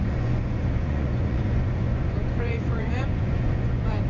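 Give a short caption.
Steady low drone of a semi-truck's diesel engine and road noise heard inside the cab at highway speed, with faint, scattered voices in the background.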